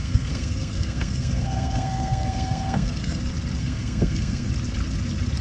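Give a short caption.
Electric trolling motor running in reverse to back the boat up, with water churning.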